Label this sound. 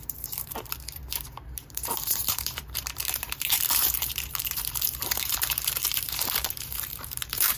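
cardboard box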